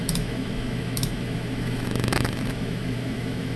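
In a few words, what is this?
computer mouse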